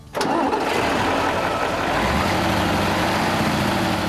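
Air-cooled V8 diesel engine of a Magirus-Deutz 230 D 22 AK truck running loud and steady, with the rush of its engine-driven cooling fan; it cuts in abruptly about half a second in.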